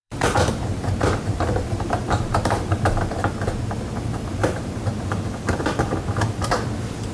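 Irregular small clicks and taps from hand disassembly: a screwdriver working on screws in a robot vacuum's plastic chassis while parts and screws are handled, a few sharp ticks a second. It cuts in abruptly after a moment of dead silence.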